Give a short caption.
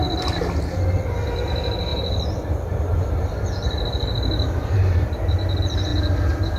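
Open-air ambience.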